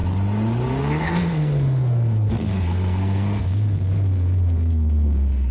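Turbocharged car engine heard from inside the cabin while driving, revving up to a peak about a second in, then the revs falling away over the next two seconds and settling into a steady drone.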